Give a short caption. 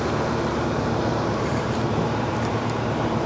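A steady low mechanical hum holding one even pitch, over a constant rushing noise.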